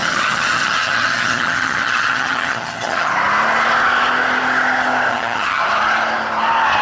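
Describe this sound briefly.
Drift cars sliding through corners, their engines revving up and down in sweeps while the rear tyres squeal and scrub on the tarmac. The sound switches abruptly a few times from one car to another.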